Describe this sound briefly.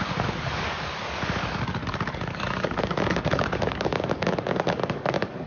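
A fireworks barrage.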